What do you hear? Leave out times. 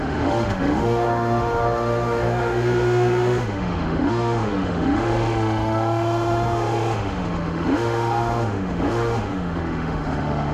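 Dirt bike engine ridden hard, revving up and easing off again and again.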